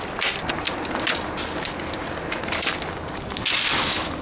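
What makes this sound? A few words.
tent poles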